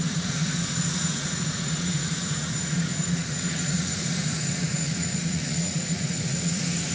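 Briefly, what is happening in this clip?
Marine One, a Sikorsky VH-3D Sea King helicopter, sitting on the ground with its turbine engines running: a steady engine noise with a constant high-pitched turbine whine.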